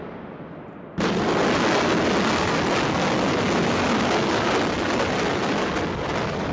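High-rise building implosion: the explosive demolition charges go off all at once about a second in, and a dense crackling noise carries on as the tower collapses.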